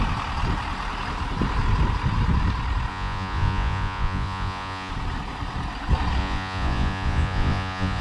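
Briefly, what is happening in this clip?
Ford F-250 Super Duty pickup engine running under load as it slowly pulls a fifth-wheel travel trailer forward.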